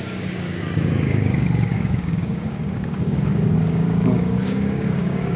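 A motor vehicle engine running steadily, getting louder about a second in.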